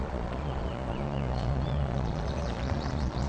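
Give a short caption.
Soft high-pitched peeping of Canada goose goslings, a few short falling calls at a time, over a steady low hum.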